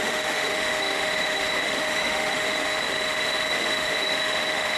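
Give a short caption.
Electric mini food processor running continuously with a steady high motor whine, emulsifying a white-chocolate and cream ganache.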